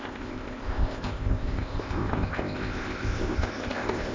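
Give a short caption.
Steady vehicle running noise: a low hum and rumble with scattered rattles and clicks.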